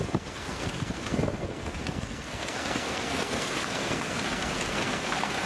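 Heavy wind-driven rain and strong gusting wind from a bow echo squall line's downdraft, with the wind buffeting the microphone. The rain hiss grows heavier from about halfway through.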